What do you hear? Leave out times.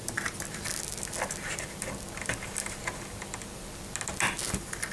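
Irregular clicks, light knocks and rustling of PSU power cables being handled and 6-pin PCI Express power connectors pushed into graphics cards inside a metal PC case.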